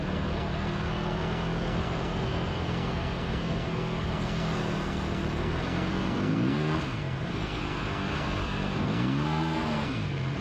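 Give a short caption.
Small off-road vehicle engine running steadily at low speed.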